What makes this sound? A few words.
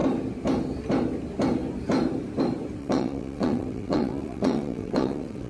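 hammer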